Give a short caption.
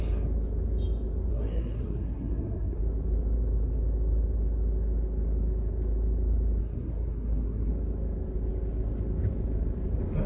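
Steady low rumble of a car's engine and tyres heard from inside the car as it drives slowly along a street.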